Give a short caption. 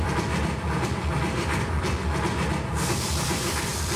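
Composed industrial noise soundscape for the dance performance: a dense low rumble with fast, irregular clicking.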